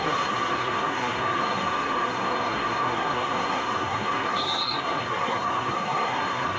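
A steady, machine-like hum with faint voices in the background, and a short, high whistle blast about four and a half seconds in.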